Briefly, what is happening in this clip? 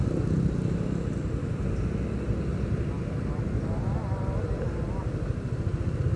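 A Honda Vario 125 scooter's single-cylinder engine idling steadily while the rider waits.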